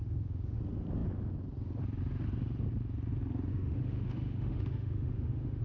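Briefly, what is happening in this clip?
Yamaha Aerox 155 scooter's single-cylinder engine running steadily while riding at low speed.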